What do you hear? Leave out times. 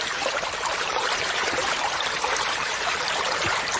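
Shallow stream flowing over rocks: a steady, even babble of running water, bright and light, with little low rumble.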